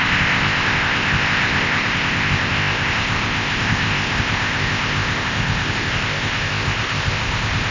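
Steady, even hiss of background machine or air noise, with a faint low hum that drops out a little past halfway.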